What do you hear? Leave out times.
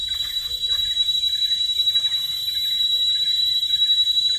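Tropical forest insects droning on one steady high pitch.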